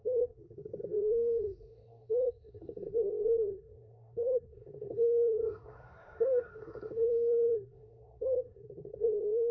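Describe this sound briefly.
A caged Barbary dove of the Indonesian 'puter pelung' kind cooing over and over in full voice.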